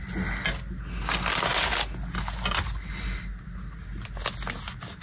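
Paper and card being handled on a craft table: soft rustling with a few light taps and scrapes.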